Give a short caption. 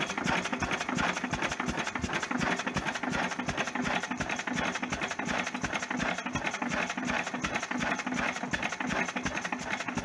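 Vintage single-cylinder stationary engine running steadily with an even, rapid beat.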